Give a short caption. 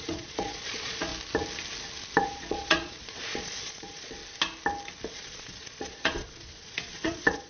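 Chopped onion sizzling in hot oil in a metal pan while being sautéed, with a steady hiss and frequent sharp clicks and scrapes of the spatula against the pan.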